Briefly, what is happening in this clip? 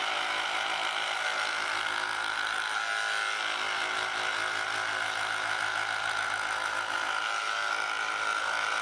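Handheld percussion massage gun running steadily with its head pressed into the muscles of the upper back, giving a continuous motor buzz.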